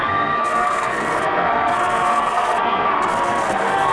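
Basketball crowd in a gym cheering and shouting steadily, a continuous loud din of many voices.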